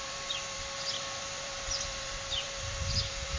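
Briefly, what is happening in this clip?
Small birds chirping, a string of short, quick high notes that slide downward, scattered through the whole stretch. Under them runs a steady hum, with a few brief low rumbles.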